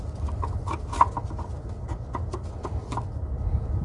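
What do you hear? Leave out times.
Ratchet and oil filter socket loosening the plastic oil filter housing cap on a 2.2 Ecotec engine.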